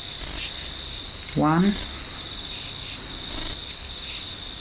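A steady high-pitched trill runs throughout. About one and a half seconds in there is a short voiced sound from a person, and there is faint rustling from the yarn and crochet hook being worked.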